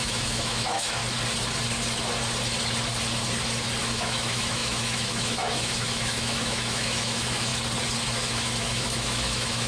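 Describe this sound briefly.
A water pump running with a steady electric hum, with water splashing and trickling.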